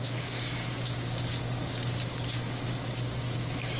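Baseball cards flicked and slid one by one from the top of a stack to the back, a light card-stock swish about every half second to second, over a steady low hum.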